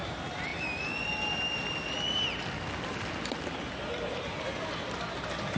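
Ballpark crowd murmur. A high whistle is held for about two seconds early on. About three and a half seconds in there is a single sharp pop as the pitch smacks into the catcher's mitt for a ball.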